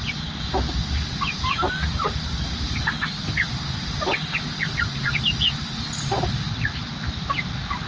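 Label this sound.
chicken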